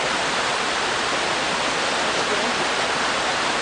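A steady, even hiss with no distinct events.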